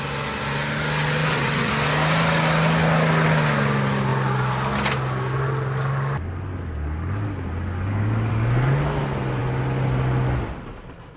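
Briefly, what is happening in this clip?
Four-wheel-drive ute engines working hard up a steep rocky track, the engine note rising and falling as the drivers feed the throttle over rock steps. There are stretches of loud rough noise over the engine.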